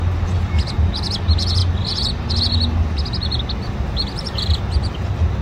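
Young chicks peeping in a flurry of short, high chirps, over a steady low rumble.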